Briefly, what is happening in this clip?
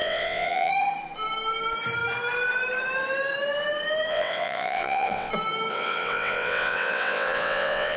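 Alarm sounding a slow rising whoop.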